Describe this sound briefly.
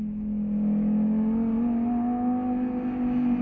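Lamborghini Huracán Performante's naturally aspirated 5.2-litre V10 driven hard. Its pitch climbs and drops again at each gear change.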